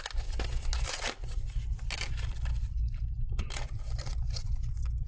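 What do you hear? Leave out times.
Stiff plastic blister packaging crackling and rustling in gloved hands as a new M.2 SSD is taken out of it, in irregular bursts.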